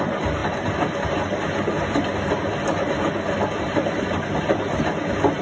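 Indesit front-loading washing machine with its drum turning, wet laundry and water tumbling and sloshing inside: a steady churning noise with irregular small knocks and crackles.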